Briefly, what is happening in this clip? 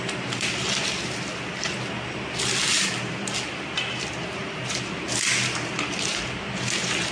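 A hand squeezing and mixing raw chicken pieces with chopped greens and spices in a steel bowl: wet squelches and leaf rustling at irregular intervals.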